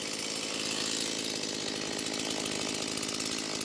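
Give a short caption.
Stihl MS180 two-stroke chainsaw running just after starting: it idles steadily.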